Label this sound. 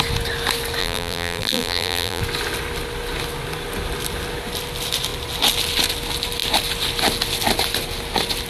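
bubble wrap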